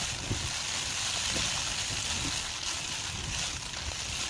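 Rain on a tent's fabric, heard from inside the tent as a steady hiss, with wind buffeting low underneath.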